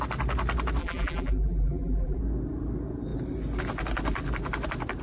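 Rapid, irregular light clicks and taps, in two runs with a pause of about two seconds between them, over a steady low rumble of wind on the microphone.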